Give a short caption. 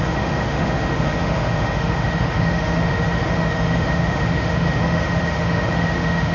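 Helicopter running steadily, heard from aboard: a low, rapid rotor beat with engine noise and a steady high whine.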